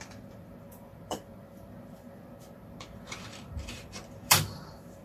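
Small clicks and rustling as a 3.5-inch floppy cleaning diskette is handled, then one sharp click about four and a half seconds in as the diskette is pushed into the PC's 3.5-inch floppy drive and seats.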